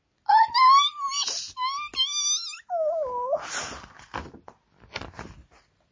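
A child's high-pitched wailing voice: two long squealing cries that waver in pitch, then a shorter, lower, falling moan. After them come a short rustle and a few faint clicks of handling.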